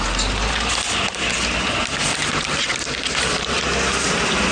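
Street traffic with the low rumble of a bus engine, overlaid by a run of sharp clicks and knocks in the middle.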